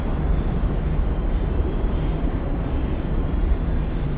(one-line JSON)
{"title": "R. da Mãe de Água, Lisboa, Portugal - backyard, night ambience", "date": "2017-10-27 00:25:00", "description": "night ambience in a backyard, two distinct electrical tones, unclear source, one high-pitched, the other alternating, both audible the whole night, keeping me awake... (Sony PCM D50, Primo EM172)", "latitude": "38.72", "longitude": "-9.15", "altitude": "51", "timezone": "Europe/Lisbon"}